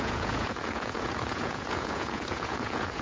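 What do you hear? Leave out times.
Heavy rain on a car's roof and windshield heard from inside the moving car, over a steady low engine and road rumble.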